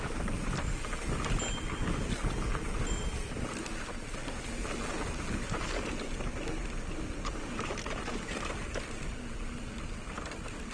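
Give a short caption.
Specialized Turbo Levo electric mountain bike descending a loose, dusty trail: tyres crunching over dirt and gravel, with the bike rattling and clicking over bumps.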